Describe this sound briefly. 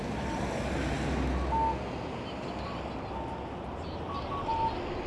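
City street traffic noise, steady.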